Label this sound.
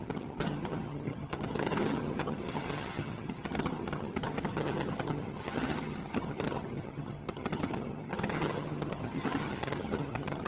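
fireworks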